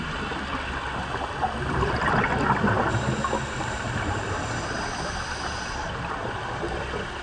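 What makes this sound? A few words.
scuba bubbles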